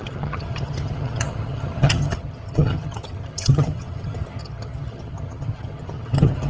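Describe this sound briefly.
Close-miked eating: chewing and mouth sounds of soft tofu and noodles in peanut sauce, with a metal spoon clicking and scraping on the tray in sharp, scattered strokes.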